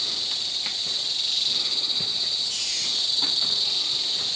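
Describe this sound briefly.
Dense chorus of tropical rainforest insects buzzing steadily at a high pitch.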